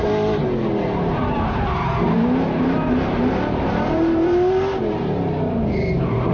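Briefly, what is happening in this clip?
LS1 V8 in a Nissan 240SX S13 drift car, heard from inside the caged cabin, revving hard through a run of drifts.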